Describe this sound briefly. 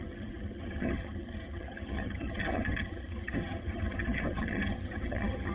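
Strong wind buffeting the microphone aboard a boat in choppy water, with irregular slaps of water against the hull and a signal flag flapping close by in a 17–20 knot wind.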